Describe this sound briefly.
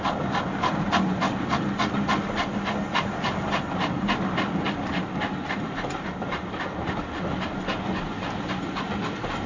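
Single-chimney Castle class 4-6-0 steam locomotive No. 7017 'G.J. Churchward' working hard with a heavily loaded express, its exhaust beating rapidly and evenly. The beats fade steadily as the engine pulls away.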